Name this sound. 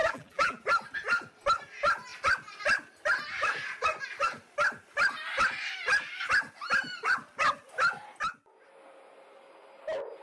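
dog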